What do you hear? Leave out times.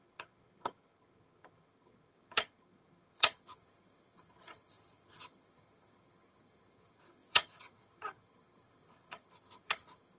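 Chef's knife cutting a carrot into sticks on a wooden cutting board.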